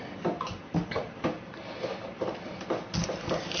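Light, scattered clicks and taps of small plastic bottles and a plastic measuring cup being handled on a countertop, with a throat clear near the end.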